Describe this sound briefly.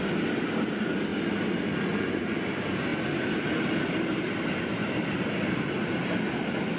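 DR class 44 three-cylinder 2-10-0 steam locomotive passing close by.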